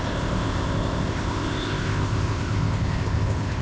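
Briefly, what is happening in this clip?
Busy street ambience: a steady low rumble of motor traffic running, with voices in the background.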